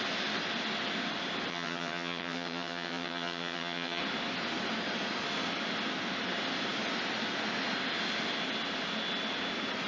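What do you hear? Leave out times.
Jet airliner engines running steadily, an even hiss with a faint whine in it: an Airbus A350-900 with Rolls-Royce Trent XWB engines.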